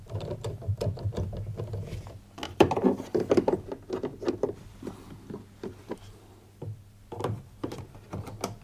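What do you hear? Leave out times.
Plastic parts of a tumble dryer's fan housing clicking, knocking and rattling as they are handled and refitted by hand.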